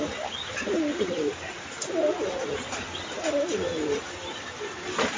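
Pigeon cooing: about four low, warbling coo phrases over the first four seconds or so. Faint higher chirps of other cage birds come through behind it, and there is a single click about five seconds in.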